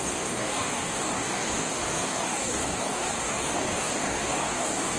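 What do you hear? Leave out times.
Whitewater rapids of a rocky mountain river: water rushing over boulders, a loud, steady noise that doesn't let up.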